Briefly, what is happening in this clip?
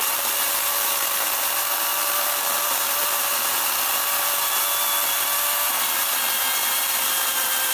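Einhell GE-LC 36/35 Li cordless chainsaw.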